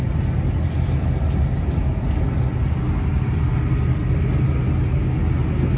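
Class 800 train running at speed, heard inside the passenger carriage: a steady low rumble of wheels on track and running gear.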